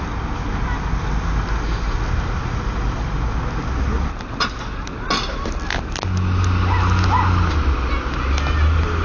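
Scania lorry's diesel engine running low and steady, then pulling harder and louder from about two-thirds through as the stuck truck tries to move in the snow. A few sharp clicks come just before it picks up.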